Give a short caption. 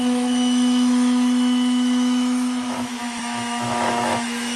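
Corded jigsaw running steadily as it cuts through a whiskey barrel's wooden staves, its motor whine holding one pitch.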